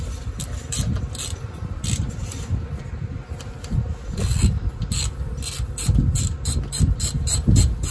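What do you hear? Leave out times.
Hand socket ratchet clicking in quick runs of strokes as a bolt is turned, with a couple of louder knocks.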